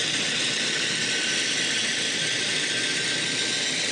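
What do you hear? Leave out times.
An N-scale model train running past on the layout: a steady whir and rattle of the wheels and motor on the track, with a thin whine that slowly shifts in pitch.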